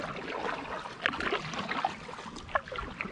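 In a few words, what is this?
kayak paddle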